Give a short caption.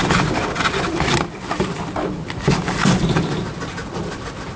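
White-bellied (African pygmy) hedgehog rustling and scratching through wood-shaving bedding around a cardboard toilet-paper roll.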